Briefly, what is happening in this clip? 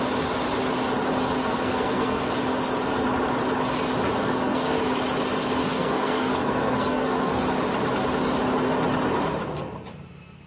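Sandpaper rubbing against a wooden workpiece spinning on a wood lathe, over the lathe's steady hum.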